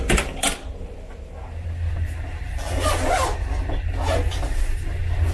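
Steady low drone of the ferry's engines, with a few short clicks in the first second and several brief rustling sounds over it from about three seconds in.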